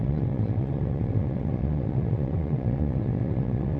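Airbus A320's IAE V2500 turbofan engines and the rushing air, heard inside the cabin over the wing during the climb after takeoff: a steady low rumble with a faint steady whine above it.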